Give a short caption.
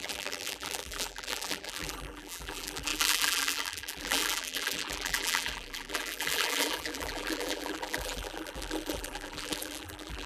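Strawberry Cheerios being poured out: a continuous rattle of many small, dry pieces of cereal falling and landing.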